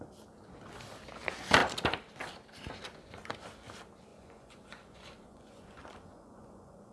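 Plastic clicks and knocks of a We R Memory Keepers planner punch board being pressed to punch disc-binding holes in a sheet of paper. The loudest cluster comes about two seconds in, followed by a few lighter handling clicks.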